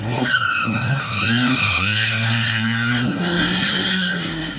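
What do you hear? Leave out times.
Gymkhana car engines revving hard with tyres squealing as the cars slide around cones.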